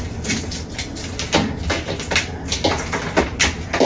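Scattered light clicks and knocks of kitchen items being handled, most likely the blender being fetched and picked up, with a louder knock about four seconds in.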